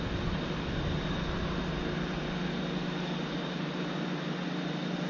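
A steady low mechanical hum over an even hiss, holding one pitch without change.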